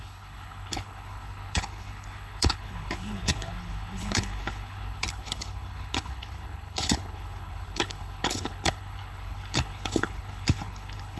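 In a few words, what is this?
tool blows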